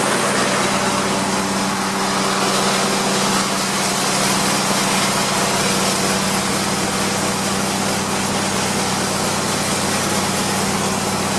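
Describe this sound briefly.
Honey bees buzzing around an opened hive: many bees together make a steady, even hum.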